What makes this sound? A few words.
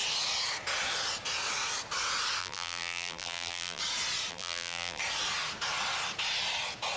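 steam locomotive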